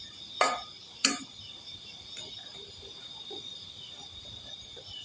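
Steady chorus of crickets chirping. Two sharp clinks of a metal spoon against a cooking pot come about a second and a second in.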